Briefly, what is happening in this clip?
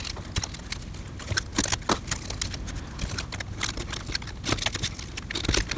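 Split leather washers of a stacked-leather hatchet handle being pried off the steel tang and dropped onto a wooden bench.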